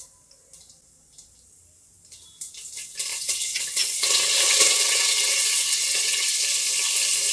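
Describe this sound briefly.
Cumin seeds crackling faintly in hot oil in a pressure cooker.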